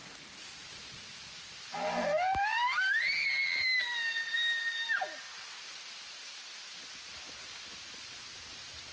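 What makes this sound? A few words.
elk bugle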